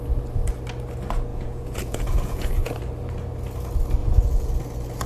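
Cardstock squares being slid and set into a plastic laminating pouch: light rustling of paper and plastic with scattered small clicks and taps as pieces are placed, busiest around the middle.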